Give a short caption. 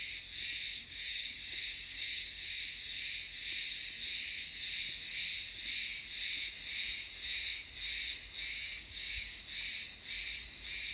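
Chorus of cicadas singing in the tree overhead.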